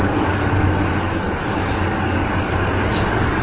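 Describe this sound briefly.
MTR Tsuen Wan line M-train running through a tunnel, heard from inside the car: a steady rush of wheel and running noise with a low hum.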